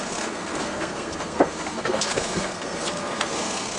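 Inside the cab of a Tata Daewoo Prima truck rolling slowly: steady engine and road noise, with a few faint clicks and knocks.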